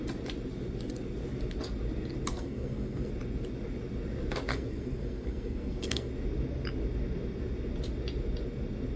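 Light, irregular clicks and taps of nail polish bottles being picked up and set down among other bottles, about a dozen in all, the sharpest about four and a half and six seconds in, over a low steady hum.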